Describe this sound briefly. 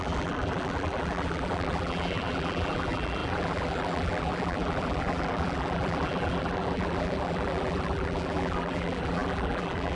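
Steady traffic noise from congested streets full of slow-moving cars and buses, heard from high above.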